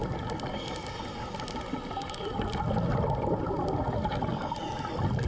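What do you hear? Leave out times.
Underwater sound of a diver: gurgling of exhaled air bubbles in irregular surges over a steady watery hiss.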